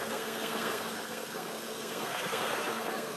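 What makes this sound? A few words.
diesel engine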